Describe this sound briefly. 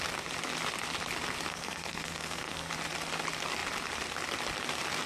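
Steady rain falling, an even hiss of drops, with a faint low hum underneath.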